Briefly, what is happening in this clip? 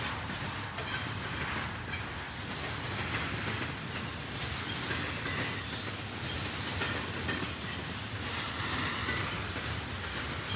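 Double-stack intermodal freight train rolling past close by, its wheels clacking rhythmically over rail joints.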